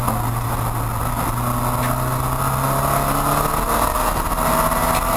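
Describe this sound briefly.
Porsche 944 Spec race car heard from inside the cabin at speed: the four-cylinder engine running hard under load over steady wind and road noise.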